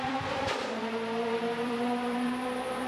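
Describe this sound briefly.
Rally car engine at full throttle, revving up and down through gear changes as the car comes through the stage.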